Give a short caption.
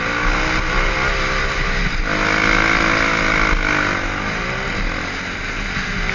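Dirt bike engine heard up close from the rider's helmet, its pitch rising and falling over and over as the throttle is opened and rolled off.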